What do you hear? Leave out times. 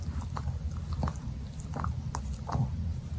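Shih Tzu grooming its paw with its mouth.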